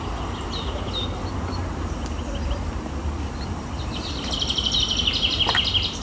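Songbirds outdoors: a few short high chirps about half a second in, then a rapid trill of quickly repeated high notes lasting about two seconds near the end, over a steady low rumble.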